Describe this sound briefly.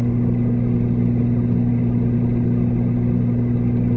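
Aquarium water pumps humming steadily, picked up through the water by the submerged camera: a constant low electric-motor hum with no change.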